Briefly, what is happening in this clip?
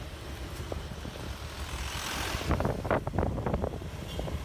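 Wind buffeting the microphone and road noise from a motor scooter riding along a road.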